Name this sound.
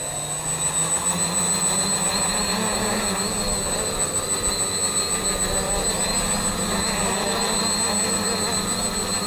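quadcopter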